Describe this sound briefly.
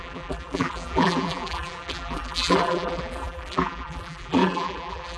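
Tennis rally.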